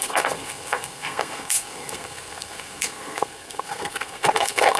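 Plastic ping pong balls snapping onto WS2811 LED pixels through drilled holes: a few spaced sharp clicks, the loudest about one and a half seconds in. Near the end, a quick cluster of light clicks and rattle as the strand of balls is lifted and they knock together.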